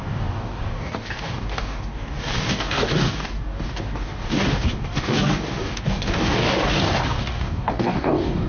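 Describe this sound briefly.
Rummaging through a dumpster with a long hooked pole: scattered knocks and scrapes.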